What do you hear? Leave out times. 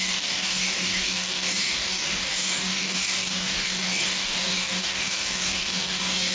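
Electric hydraulic power pack of a steel scissor lift table running while the table rises.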